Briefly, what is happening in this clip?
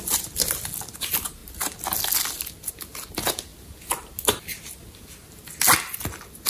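Soft modelling clay being pulled apart and squeezed by hand, together with the crinkling of the thin plastic moulds it sits in.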